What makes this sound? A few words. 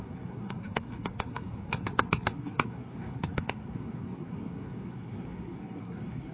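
clicks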